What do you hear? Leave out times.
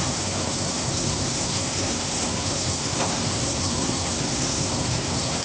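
Glass bottle washing machine running: a steady hiss of water spraying inside the washer over a low, even motor hum.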